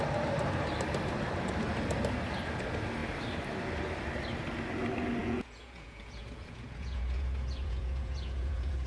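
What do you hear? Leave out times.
Garden-scale model trains running on outdoor track.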